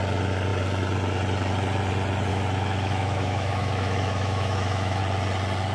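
Sonalika 750 tractor's diesel engine running steadily under load while pulling a disc harrow through soil, a deep even drone that does not change.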